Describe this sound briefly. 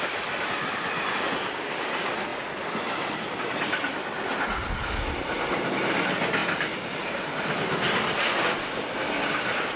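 DB Class 152 electric locomotive and its freight train of tank wagons passing through.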